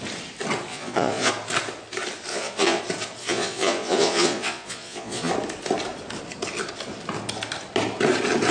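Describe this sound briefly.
Gloved hand packing wet cement mix into a plastic bucket mould: irregular soft pats and scrapes against the plastic.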